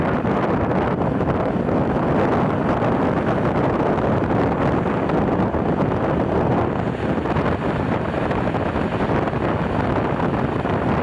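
Wind rushing hard over the microphone held out of a moving passenger train's window, mixed with the train's running noise on the track. Loud and steady.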